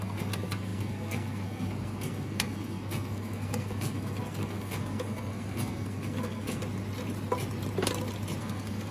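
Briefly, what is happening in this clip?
Can conveyor on a powder-filling line running with a steady low hum, with irregular light clicks and knocks of metal cans on the conveyor and guide rails.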